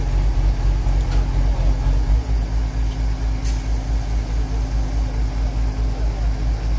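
Heavy diesel engine of a mobile crane running steadily as a deep, low rumble with an even pulse, while the crane holds a heavy load on its hook.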